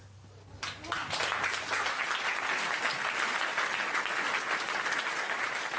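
Audience applauding, the clapping starting about half a second in and holding steady.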